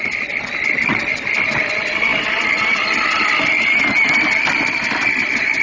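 Battery-powered ride-on toy tractor driving over grass: a steady electric motor and gearbox whine with knocks and rattles from its plastic wheels and trailer. It grows louder as it comes close, peaking a little past the middle, then fades toward the end.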